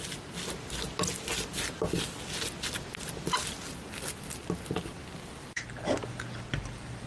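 A wooden spoon stirring wet seasoned salted pollack roe in a glass bowl: irregular clinks and taps on the glass with soft squishing. About five and a half seconds in, an egg is cracked open over a glass measuring cup.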